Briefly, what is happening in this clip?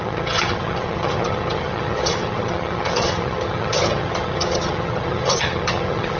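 Small metal bolts clicking and ticking as they are unscrewed by hand and taken out of the Predator 212cc engine's case. The clicks are scattered and irregular, over a steady low hum.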